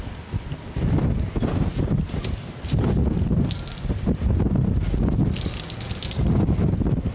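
Wind buffeting the microphone in loud, uneven gusts, with water splashing and dripping as a soaked towel is wrung out over a hot tub.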